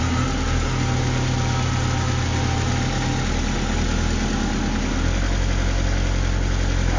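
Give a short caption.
Kubota B2601 compact tractor's diesel engine running while its loader handles a log, its note shifting as it revs and settles.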